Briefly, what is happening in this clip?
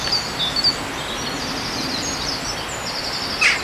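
Songbirds singing in woodland: several bouts of quick trills and runs of short, high repeated notes, over a steady outdoor hiss, with a few short clicks and rustles.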